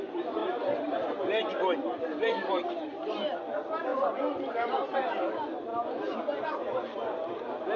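Chatter of many overlapping voices from players and seated spectators, with no single voice clear. A few louder calls stand out between about one and three seconds in.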